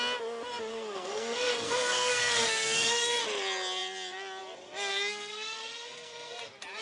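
Open tube-frame racing buggy's engine revving hard through a hairpin at a hill climb. Its high note dips and climbs again several times with throttle lifts and gear changes, then fades as the car drives off, with a few sharp cracks near the end.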